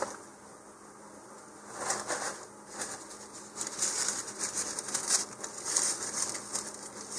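Rustling and scraping of hands working on the model rocket parts, a click at the start and then irregular scratchy bursts from about two seconds in, over a faint steady hum.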